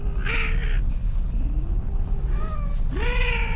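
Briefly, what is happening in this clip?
Domestic cats caterwauling in a mating scuffle: several long, wavering yowls and screeches that rise and fall in pitch.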